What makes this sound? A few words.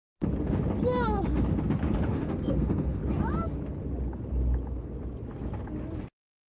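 car interior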